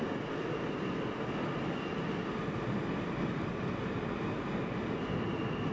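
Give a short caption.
New York City Subway R160 train pulling out of a station: a steady, loud rumble of wheels on rail, with high-pitched wheel squeal that comes and goes.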